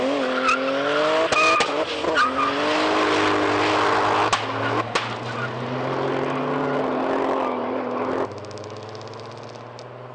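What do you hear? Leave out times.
Turbocharged VR6 engines swapped into Volkswagen Golfs revving and accelerating hard in several short clips one after another, the engine pitch climbing and dropping with each rev and gear change.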